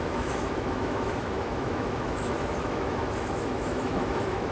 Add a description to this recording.
Opencast mining is done by monstrously large machines. The cutting edge is a huge wheel of buckets that gouges the coal seams in circular sweeps. The coal is immediately carried to storage mountains and the railheads on conveyer belts sometimes kilometers long. I am surprised how relatively quiet these machines are given their size.